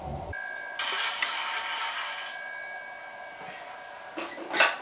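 A telephone bell rings once, starting suddenly about a second in, then dies away over the next couple of seconds. A few short clicks and a louder clatter follow near the end.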